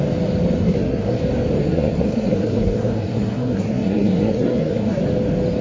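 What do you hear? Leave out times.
Steady room ambience of a large mosque hall: a continuous low rumble with a constant mid-pitched hum, like ventilation machinery running.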